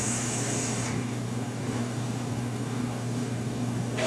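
Vaping on a DNA 200 box mod with a Troll dripping atomizer: the high, steady hiss of the draw through the atomizer cuts off about a second in. A short puff of exhaled breath follows near the end, over a low steady hum.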